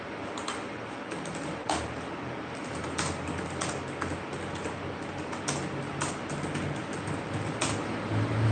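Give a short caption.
Typing on a computer keyboard: scattered, irregular key taps and clicks.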